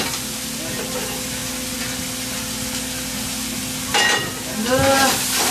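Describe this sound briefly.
Rice sizzling as it fries in a frying pan over a gas flame.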